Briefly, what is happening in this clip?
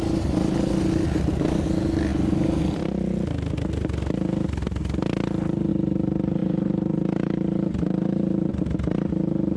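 Single-cylinder four-stroke engine of a Yamaha Raptor 700R ATV with an aftermarket Monster exhaust, running steadily at trail speed.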